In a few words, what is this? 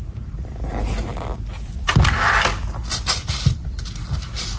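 plastic packaging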